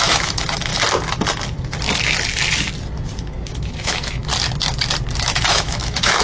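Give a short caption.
Foil trading-card pack wrapper crinkling and tearing as it is opened by hand and the cards are pulled out.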